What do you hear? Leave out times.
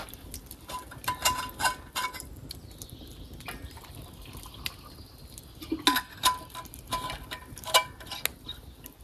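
Outdoor camp sounds: scattered sharp clicks and small clinks.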